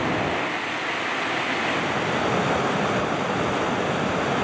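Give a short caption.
Rushing mountain river: steady whitewater noise over rocks, its low rumble thinning briefly a few times.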